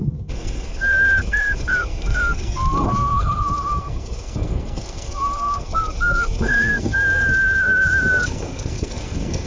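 A person whistling a tune: a few short notes, then long wavering held notes, the last one ending shortly before the end. Wind rumble on the microphone from riding sits underneath.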